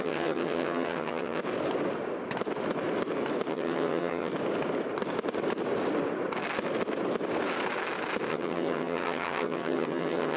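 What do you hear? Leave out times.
Professional aerial fireworks display.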